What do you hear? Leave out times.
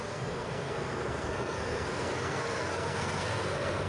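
Steady city street noise.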